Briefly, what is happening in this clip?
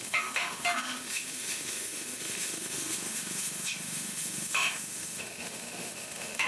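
Fried rice being stir-fried in a black steel wok: a metal spatula scraping and clanking against the pan in quick irregular runs of strokes over the sizzle of rice and vegetables.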